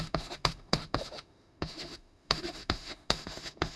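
Pen writing on paper: quick, irregular scratching strokes, several a second, with a brief pause partway through.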